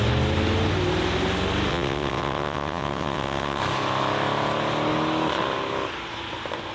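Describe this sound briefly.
Cars accelerating hard away on a wet road, with the McLaren 720S's twin-turbo V8 and the Audi estate following behind it. The engine note climbs and drops back at each upshift, with a sharp crack on two of the shifts, over a steady hiss of tyres on wet tarmac.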